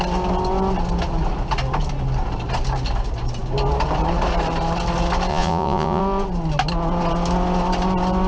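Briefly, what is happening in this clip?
Nissan Micra rally car's engine revving hard through the gears, heard from inside the cabin: the pitch climbs in each gear and drops back at the shifts.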